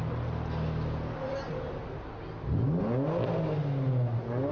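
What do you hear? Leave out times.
BMW M3 F80's twin-turbo inline-six running.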